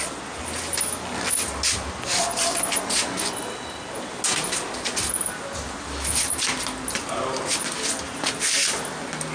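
Kitten playing with a small ball on a hard tile floor around the legs of a clothes-drying rack: light sharp clicks and taps scattered a second or so apart, the loudest near the end.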